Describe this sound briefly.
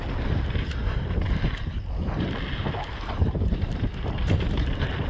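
Wind buffeting an action camera's microphone at speed, over the rumble of a downhill mountain bike's tyres on a rough trail and the constant rattle and knocking of the bike.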